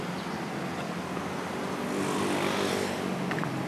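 City street traffic with a motorcycle engine passing close by, its hum growing louder in the middle and easing off near the end.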